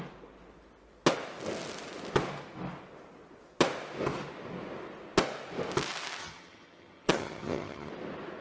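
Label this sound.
fireworks cake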